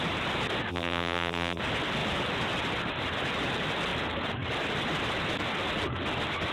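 Loud, steady wash of party noise from a crowded room, with no single voice or tune standing out.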